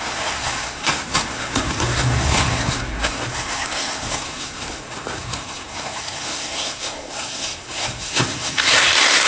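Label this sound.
paper crinkling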